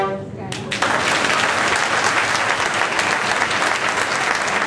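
A wind quintet (flute, oboe, clarinet, French horn, bassoon) sounds its last held chord, then about half a second in loud audience applause starts suddenly and continues.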